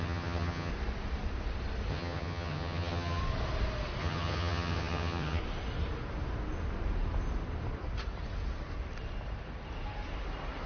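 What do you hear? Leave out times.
Street traffic ambience: a steady low rumble of cars on a town street.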